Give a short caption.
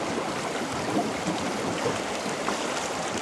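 Steady rush of a fast-flowing river current, an even wash of moving water with a few faint ticks.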